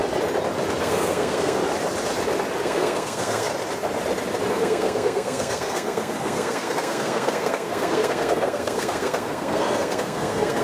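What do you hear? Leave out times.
Long freight train rolling past at close range: steady wheel-on-rail rumble of loaded freight cars with a running clickety-clack of wheels over rail joints.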